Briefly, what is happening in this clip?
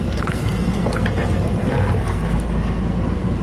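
JCB backhoe loader's diesel engine running steadily under load as the backhoe bucket drags and levels loose soil, with scattered sharp knocks from the bucket and arm.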